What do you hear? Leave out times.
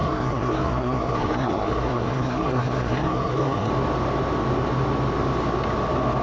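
Steady background hiss with a low hum and a thin, steady high whine, like a fan or air conditioner running in a small room.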